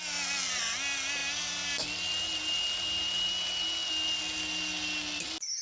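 Small battery-powered motor of an electric jar opener running with a steady whir. Its pitch dips about a second in, a sharp click comes about two seconds in and another near the end, and then it cuts off. A bright chime-like shimmer starts just as it stops.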